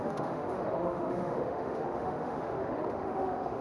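Steady ambient noise of a busy railway station concourse, an even background hum with no single sound standing out.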